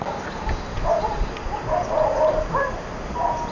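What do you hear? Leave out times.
A dog barking.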